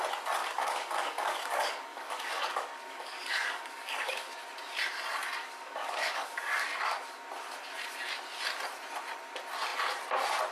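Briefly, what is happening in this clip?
Metal spoon stirring and scraping round a glass mixing bowl, beating flour into chocolate batter in quick repeated strokes with a couple of short pauses.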